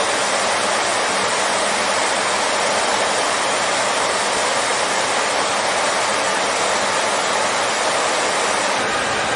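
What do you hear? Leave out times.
Steady in-flight noise inside a B-52H Stratofortress: an even hiss of jet engines and rushing air with faint steady hums.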